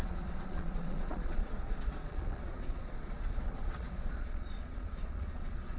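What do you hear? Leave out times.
Vehicle's engine and road rumble, heard from on board, dropping as it slows to a stop.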